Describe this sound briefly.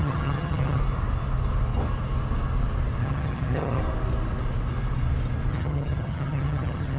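A diesel-hauled Long Island Rail Road train of bi-level coaches pulling away, its low rumble fading as it recedes.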